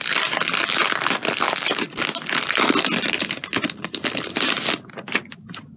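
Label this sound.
plastic wrapper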